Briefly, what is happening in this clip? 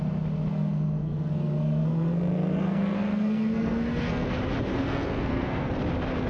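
Sport motorcycle engine running steadily at cruising speed.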